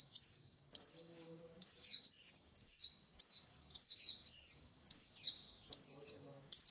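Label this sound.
white-eye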